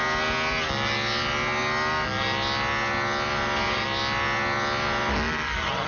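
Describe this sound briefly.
Electric hair clippers buzzing loudly, the motor's pitch shifting up and down in steps several times.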